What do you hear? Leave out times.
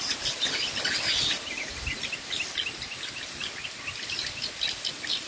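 Small birds chirping faintly in many quick, short calls.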